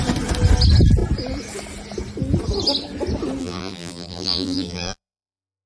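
Muscovy duck giving a series of short, soft, low cooing calls. A loud low burst of noise comes about a second in, and the sound cuts off suddenly near the end.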